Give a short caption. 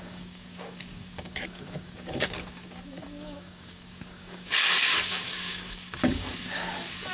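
Air hissing out of a punctured trailer tire through the nail hole.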